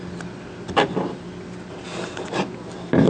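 Stiff cardboard decoy inserts from a trading card box being handled and tapped against a tabletop: a few light knocks and scrapes, the loudest near the end.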